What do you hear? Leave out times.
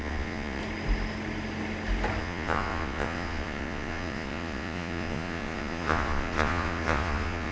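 Motor vehicles running.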